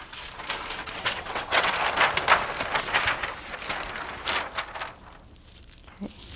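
Large flip-chart paper sheets being lifted and turned over on an easel, a crackling rustle of stiff paper that builds, peaks in the middle and dies away about four and a half seconds in.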